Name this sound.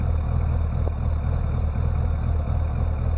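car engine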